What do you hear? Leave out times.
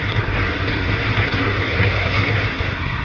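Snowmobile engine running at speed under the rider, its pitch rising and falling again and again as the throttle is worked, over a steady rush of wind.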